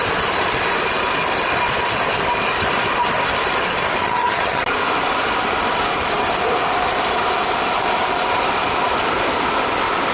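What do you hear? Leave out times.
Large horizontal band sawmill running with its blade cutting lengthwise through a big hardwood log: a steady machine noise with a hiss, its character shifting abruptly a few times.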